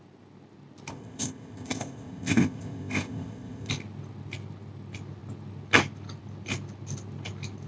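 A person chewing a bite of fried siomay dumpling in thick chili sauce. From about half a second in come irregular wet mouth clicks and smacks, the sharpest one about five and a half seconds in.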